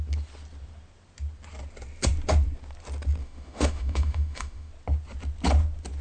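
Camillus titanium folding knife slicing through the brown packing tape on a cardboard box: an irregular run of sharp ticks and snaps as the blade cuts and the tape splits, over low thuds of the box being handled.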